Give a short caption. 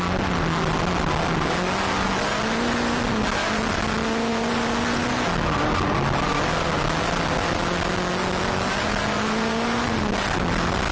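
Skoda Fabia rallycross car's engine heard from inside the cockpit under full race load, its note holding, dropping and climbing again through gearchanges and corners, over a constant wash of tyre and road noise.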